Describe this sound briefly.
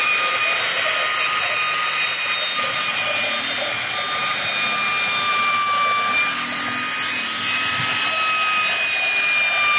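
Handheld trim router running, its bit cutting along the edges of wooden slats and panels: a steady high whine whose pitch sags slightly now and then as the cut loads the motor, over the hiss of wood being cut.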